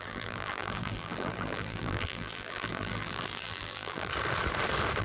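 Wind rumbling on a phone's microphone, with light surf washing at the shore and small knocks from the phone being handled. The rumble grows louder about four seconds in.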